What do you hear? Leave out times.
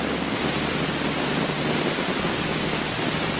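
Aluminium stovetop pressure cooker whistling: steam rushing out past the weight valve in a steady, loud hiss, the sign that the cooker has reached full pressure. Each such whistle is counted to time the cooking of beef inside.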